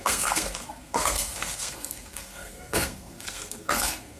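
Dry detergent powder (baking soda, washing soda, citric acid and rock salt) being worked by hand in a plastic container: about five short, separate scrapes and rustles.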